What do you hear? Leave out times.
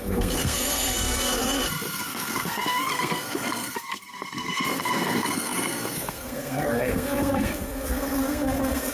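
Many Africanized honeybees (killer bees) buzzing loudly close to the microphone, with bees sweeping in and out: a defensive colony disturbed by holes drilled into its cavity. A cordless drill runs in short spells among the buzzing.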